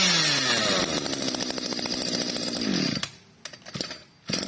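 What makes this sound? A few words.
brush cutter engine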